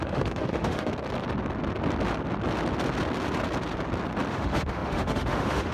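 Strong gusting wind buffeting the microphone: a loud, ragged rush of noise. Rough surf breaking on a shingle beach is mixed in beneath it.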